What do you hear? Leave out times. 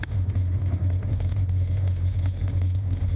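Road noise of a bicycle riding a wet path, picked up by a GoPro Hero 2 clamped to the seat post: a loud, steady low rumble.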